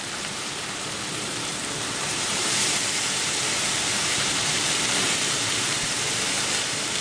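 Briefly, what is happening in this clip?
White wine poured onto a hot griddle top around a pile of spinach, sizzling and hissing into steam, with chicken broth already steaming there.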